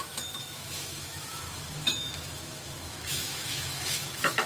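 Pizza base frying in butter in a non-stick pan: a steady sizzle that swells a little after about three seconds, with a few sharp clicks of a metal spatula pressing and turning it, two close together near the end.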